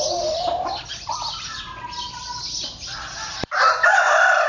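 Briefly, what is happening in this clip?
Fighting-breed roosters (Vietnamese gà nòi) crowing again and again, about five long crows with quieter calls in between.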